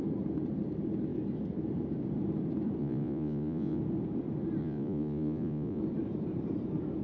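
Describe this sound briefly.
Steady cabin noise of a Boeing 737-300 in flight shortly after takeoff: the drone of its CFM56-3 engines and the airflow, heard through the cabin from a seat over the wing. The level stays even throughout.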